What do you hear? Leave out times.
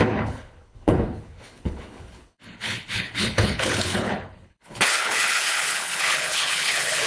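Wooden boards knocked and handled.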